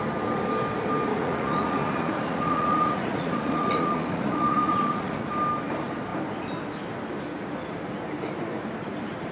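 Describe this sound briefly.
Outdoor park ambience: scattered small bird chirps over the steady hum of distant traffic.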